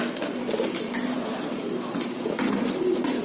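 Butter melting in a non-stick kadai over a gas flame, a faint sizzle with a few light clicks. A bird cooing softly in the background.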